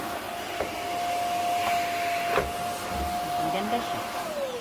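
Silvercrest 2-in-1 bagless 600-watt vacuum cleaner running, a steady high whine over rushing air with a couple of light knocks. Near the end it is switched off and the whine falls away as the motor spins down.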